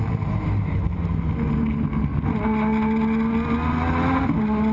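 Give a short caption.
Mazda RX-7 race car's turbocharged 20B three-rotor rotary engine at full race effort, heard from on board: its pitch climbs through each gear, drops back at each gear change, and falls away when the driver lifts for corners. It is running on reduced boost, about 8 psi instead of 15, after a boost loss.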